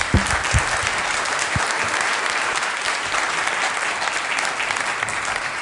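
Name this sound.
applause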